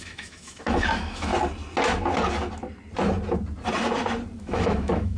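Toy playset pieces being handled and fitted into place: a click, then, from about half a second in, a run of irregular knocks, clicks and scraping rubs.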